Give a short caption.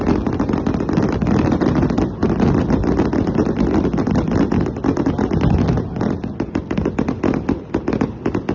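Fireworks display: a rapid, irregular string of bangs and crackling.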